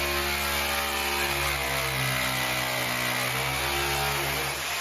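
Corded electric drill running under load as it bores a hole into a cement wall, a steady motor whine that sags slightly in pitch in the middle and winds down near the end.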